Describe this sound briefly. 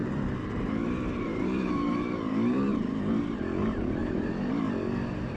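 Close two-stroke dirt-bike engine revving up and down in quick, uneven surges as it is ridden.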